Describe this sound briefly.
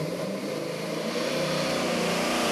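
Ford 408-cubic-inch Windsor stroker V8 with EFI running on an engine dyno. It idles steadily at about 1,000 rpm.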